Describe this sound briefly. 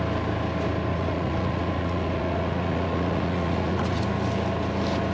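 Off-road vehicle engine running steadily while driving along a trail.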